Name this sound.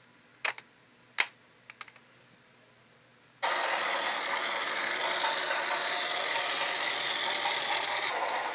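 toy train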